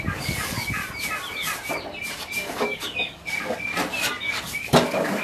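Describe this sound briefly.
Chickens clucking in a coop, over a running chorus of short, rapid high chirps.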